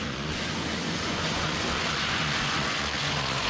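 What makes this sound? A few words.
aircraft engine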